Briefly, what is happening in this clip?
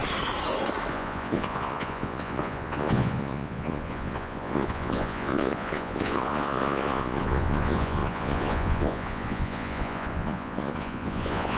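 Game-play noise from a small-sided 3v3 game: continual scraping and gliding, with many short knocks and impacts.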